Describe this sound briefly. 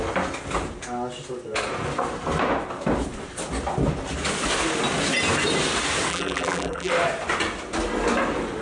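Indistinct voices mixed with repeated knocks, bangs and clatter as household junk and furniture are handled and moved.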